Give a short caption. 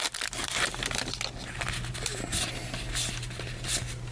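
A Topps Magic trading-card pack wrapper being torn open and crinkled by hand as the cards are pulled out.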